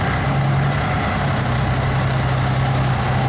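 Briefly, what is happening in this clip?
Diesel engine of a Manitou telehandler running under load as it climbs and rakes grass on a silage clamp, its note rising and falling several times with the revs.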